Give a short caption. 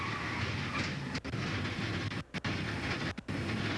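Engine and road noise roaring inside a NASCAR Cup car's cockpit, picked up by the in-car camera microphone.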